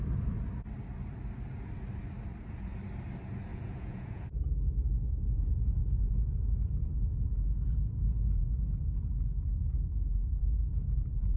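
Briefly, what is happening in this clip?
A moving car's road noise, heard from inside.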